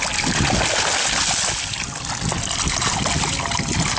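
Water splashing and trickling as a wet cast net is gathered and hauled up out of shallow water, water streaming and dripping off the mesh.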